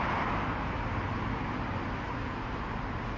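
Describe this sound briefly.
Road traffic: cars passing one after another, each swelling and fading away, over a steady low rumble of traffic.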